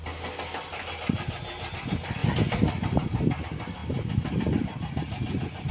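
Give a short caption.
Diesel engines of heavy earthmoving machinery, an excavator and a dump truck, running with a fast, even engine pulse.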